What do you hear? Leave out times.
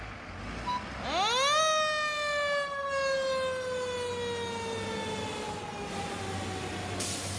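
E-One fire engine's diesel engine running as the truck pulls out.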